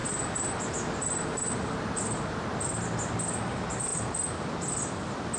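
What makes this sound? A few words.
insect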